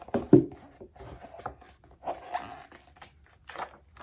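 Paper rustling as a page of a hardcover picture book is handled and turned, with a soft thump about half a second in.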